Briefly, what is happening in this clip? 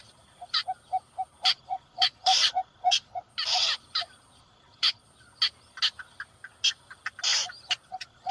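Calls of yellow bittern and cinnamon bittern repeated over and over.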